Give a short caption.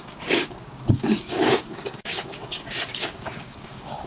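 Close-up eating sounds: wet chewing and lip-smacking as a chicken drumstick and noodles are eaten, with many short clicks throughout and the odd tap of chopsticks on the bowl.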